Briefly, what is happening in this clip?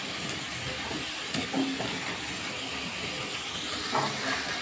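Sliced onions sizzling steadily in hot mustard oil in a kadai, nearly browned, with a few soft scrapes as they are stirred with a wooden spatula.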